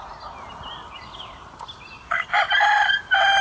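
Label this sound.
rooster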